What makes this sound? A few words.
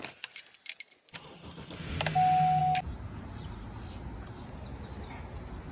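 keys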